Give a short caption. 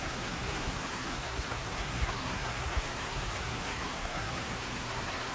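Steady rain falling in a thunderstorm.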